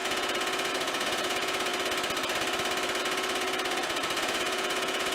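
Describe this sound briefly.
Baileigh MH-19 power hammer running without a break, its dies hammering a sheet-metal panel in rapid blows that run together into a loud, steady metallic ring. This is planishing: smoothing out the stretch marks on a reverse-curve panel.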